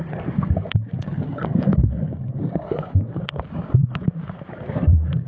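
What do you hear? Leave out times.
Sea water sloshing and gurgling over a phone's microphone as it is swept under and out of the water by a swimmer. There is a loud, irregular low rumble with many short knocks and thumps.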